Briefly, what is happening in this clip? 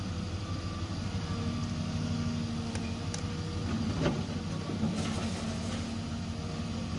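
CAT 320C excavator's diesel engine running steadily under working load while it digs and loads, with a warning alarm beeping at an even pace throughout.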